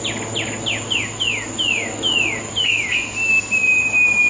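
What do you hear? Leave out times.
Short-tailed babbler singing.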